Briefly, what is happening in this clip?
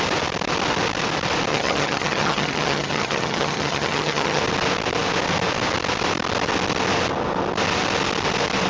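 Steady, dense hiss of heavy rain in a thunderstorm, with a steady hum underneath.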